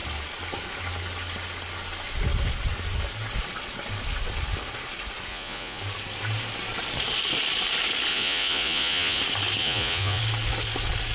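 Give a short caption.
Whole mojarras (tilapia) frying in oil in a pot over a wood fire.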